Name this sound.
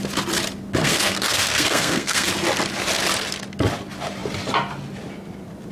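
packing paper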